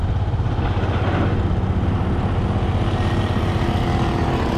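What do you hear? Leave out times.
Motorbike engine running steadily with a low throb while riding along a street.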